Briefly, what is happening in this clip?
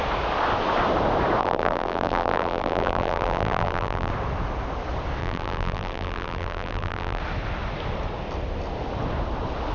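Steady wash of surf breaking on a wide, flat sandy beach, swelling and easing gently, with wind buffeting the microphone.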